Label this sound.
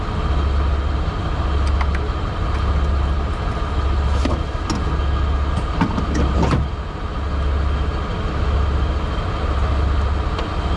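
fire engine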